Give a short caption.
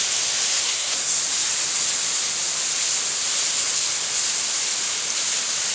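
Steady heavy rain, an even hiss.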